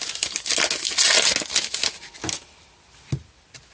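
A trading card pack wrapper crinkling and rustling as it is handled, for about two and a half seconds; then it goes quiet apart from one short click.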